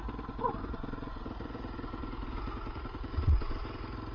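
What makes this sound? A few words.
dirt bike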